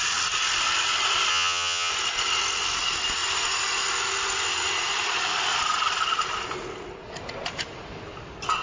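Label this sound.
jigsaw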